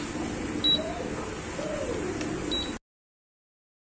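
Keypad beeps from an Inhemeter prepaid meter's customer interface unit as token digits are keyed in: two short high beeps about two seconds apart over a low hiss. About three seconds in, the sound cuts to silence.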